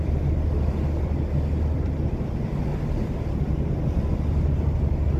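A boat's engine running steadily under way, a low even drone, over a broad rush of wind and water.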